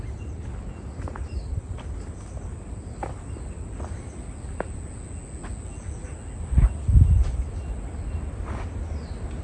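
Tropical forest ambience: a steady, thin, high-pitched insect whine with scattered light clicks and soft footsteps. A couple of loud, low thumps come about seven seconds in.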